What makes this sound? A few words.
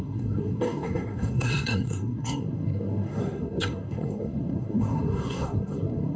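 spoon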